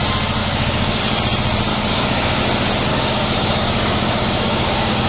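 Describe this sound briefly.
Large band sawmill running steadily while durian wood is sawn: a constant low drone with a hiss above it.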